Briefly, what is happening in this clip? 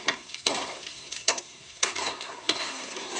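A rava-maida dosa frying on a hot nonstick pan, sizzling, while a steel spatula scrapes and clicks against the pan as it is worked under the dosa and flipped.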